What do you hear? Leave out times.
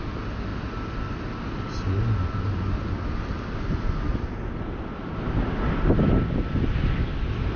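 Wind buffeting the microphone of a camera carried on a walk.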